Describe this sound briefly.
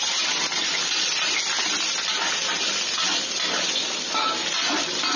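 Two eggs sizzling in hot oil as they are stirred and scraped around the pan into scrambled eggs, with frequent clicks and scrapes of the utensil against the pan.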